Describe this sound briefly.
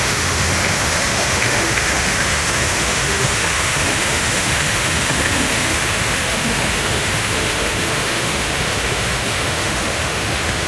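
Water splashing steadily into the basin of the Fountain of the Four Rivers, as an even rushing hiss, with a murmur of voices from people in the square.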